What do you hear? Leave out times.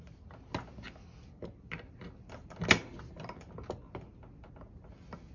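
Scattered metal clicks and clinks of wrenches and a gear puller being worked on the drive sprocket of a 66/80 cc two-stroke bike engine.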